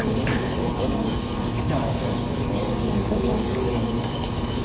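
Micromouse robot's small drive motors running with a steady mechanical whir as it drives through the maze, over faint chatter from onlookers.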